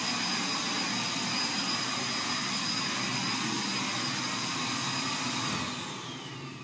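Household vacuum cleaner running steadily with a high motor whine. About five and a half seconds in it is switched off, and the motor whine falls in pitch as it spins down.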